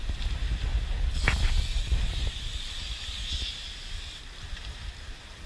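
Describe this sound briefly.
Wind rumbling on the microphone.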